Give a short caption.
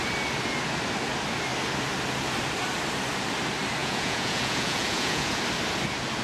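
A steady, even rushing noise with no distinct events, such as wind or water noise on an outdoor recording.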